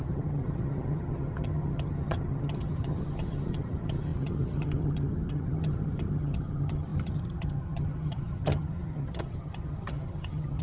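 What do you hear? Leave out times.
In-cabin sound of a 2020 Lexus ES 350 at low speed: its 3.5-litre V6 and tyres give a steady low rumble.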